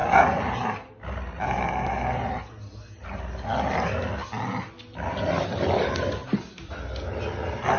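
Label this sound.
dog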